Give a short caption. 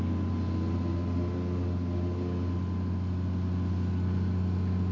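Hydraulic excavator's diesel engine running steadily, heard from inside the operator's cab.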